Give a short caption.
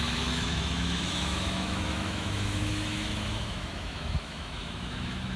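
Road traffic going by.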